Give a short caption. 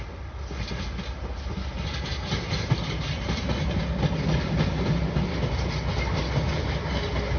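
Diesel-hauled Maya track-geometry inspection train rolling past, its wheels clattering over the rail joints.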